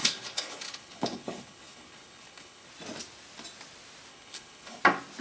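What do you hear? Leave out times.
Scattered small knocks, clicks and rustles of a rotary switch and its wires being handled in a project box while a wire is fitted to a terminal.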